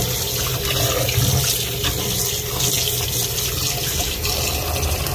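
Kitchen tap running in a steady stream into a stainless steel bowl of water and soaked lily flowers in the sink.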